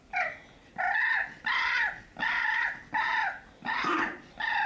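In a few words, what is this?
dog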